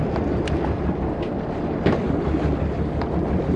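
Steady low rumble of a fishing boat with wind on the microphone, crossed by a handful of short sharp clicks and taps as a fishing rig is handled and baited at the rail.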